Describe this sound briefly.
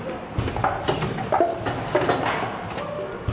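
Automatic rotary cup filling and lidding machine running.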